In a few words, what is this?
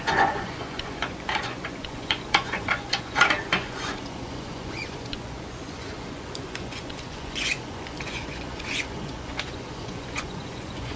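guitar strings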